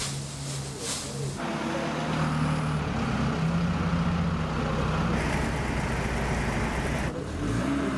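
Engine of a compact skid-steer loader running and revving as it works, its pitch rising and falling. The sound changes abruptly about one and a half seconds in and cuts off shortly before the end.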